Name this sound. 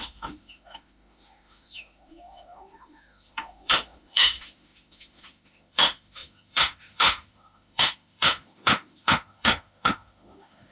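knocking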